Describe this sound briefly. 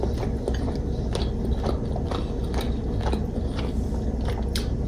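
A person eating with chopsticks from a ceramic bowl: soft chewing and biting, with many small clicks and taps of the chopsticks against the bowl scattered throughout.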